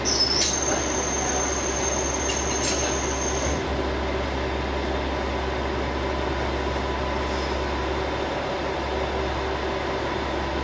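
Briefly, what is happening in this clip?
KiHa 47 diesel railcar under way, heard from inside the passenger car: the steady running noise of the diesel engine and the wheels on the rails.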